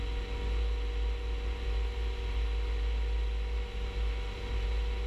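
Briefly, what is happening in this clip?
Rans S-14 light aircraft's engine running steadily in level cruise, a constant drone with several held tones, under heavy wind rumble on the outside-mounted microphone.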